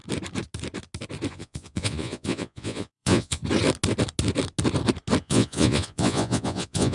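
Pen scratching out drawing strokes, many quick scratchy bursts one after another, with a brief pause about three seconds in.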